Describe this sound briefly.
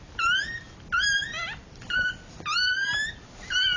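Soft-coated wheaten terrier whining during whelping: a string of about a dozen short, high-pitched cries, each bending upward in pitch.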